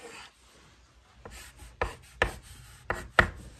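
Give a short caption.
A pencil on a sheet of paper lying on a wooden desk as a child starts to draw.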